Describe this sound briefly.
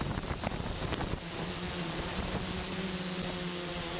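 The TX8 octocopter's eight 880kv brushless motors and 10x4.7 propellers hum steadily in flight, heard from the onboard camera, their pitch shifting slightly as the throttle changes.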